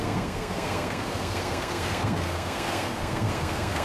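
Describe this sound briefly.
Boat running fast on open water: steady rushing of wind over the microphone and water past the hull, over the low drone of a 42-foot Freeman catamaran's four Yamaha outboards at cruising speed.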